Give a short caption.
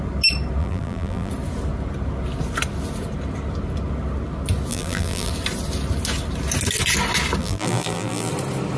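Small clicks, taps and a brief scrape of metal tweezers and phone parts being handled on a bench, over a steady low hum.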